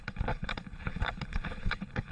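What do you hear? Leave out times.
Constant rubbing and knocking of a GoPro HERO3 strapped to a walking poodle's back: a dense, irregular jostling noise that keeps up with the dog's movement.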